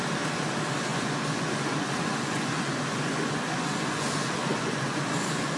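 Automatic facial tissue packing machine running, a loud, steady mechanical noise without a clear beat.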